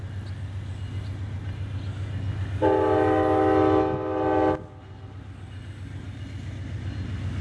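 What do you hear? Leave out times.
Diesel-hauled passenger train approaching a road crossing.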